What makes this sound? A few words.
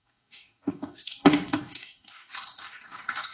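liquid pouring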